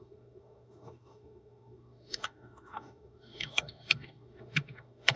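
Computer keyboard being typed on in short runs of keystrokes, starting about one and a half seconds in, with the busiest flurry near the end.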